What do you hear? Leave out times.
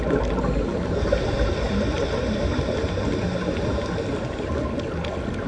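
Scuba diver's breathing heard underwater.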